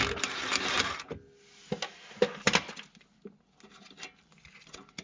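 Impact wrench running for about a second and a half on a 12 mm brake hose retainer bolt, breaking it loose, followed by scattered light clicks and taps as the bolt is worked out.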